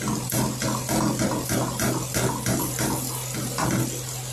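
A spatula scraping and stirring browned ground beef in a skillet: quick repeated strokes, about three or four a second, stopping about four seconds in.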